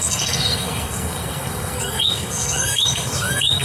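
Wild birds singing: a fast, high trill falling in pitch near the start, then a run of short rising chirps about every half second in the second half.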